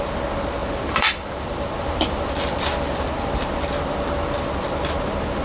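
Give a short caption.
Go stones being set down on a wooden go board.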